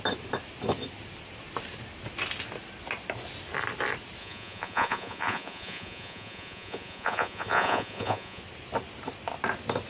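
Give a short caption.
Stones knocking and clacking against one another as flat rocks are set and shifted by hand into a stacked-stone wall: scattered sharp knocks.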